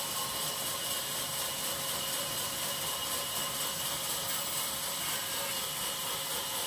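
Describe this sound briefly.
Sawmill saw running and cutting through wattle logs.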